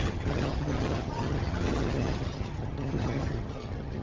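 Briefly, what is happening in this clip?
Cabin sound of a Scania K230UB single-deck bus under way, its five-cylinder diesel running, with road noise and rattling of interior fittings.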